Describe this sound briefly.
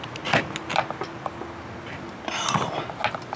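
Scattered small clicks, ticks and scrapes of fingers and a tool working a small fuel hose off the carburetor inside an Echo CS-345 chainsaw's plastic housing.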